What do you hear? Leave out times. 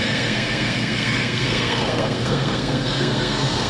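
A motor running steadily with a constant hum.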